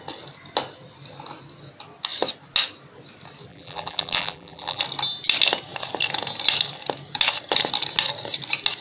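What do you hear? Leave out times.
Pieces of garlic, ginger and green chilli dropped by hand into an empty stainless-steel mixer-grinder jar.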